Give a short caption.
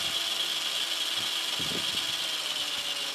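A small DC motor driving a homemade model engine's crankshaft and gear train, running with a steady whine over a clicking, rattling mechanism. Its pitch shifts several times.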